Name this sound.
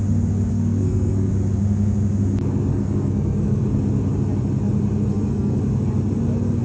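turboprop airplane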